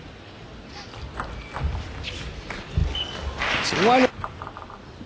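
Table tennis rally: the plastic ball clicking sharply off the bats and the table, a hit about every half second, then a few lighter bounces after the point ends.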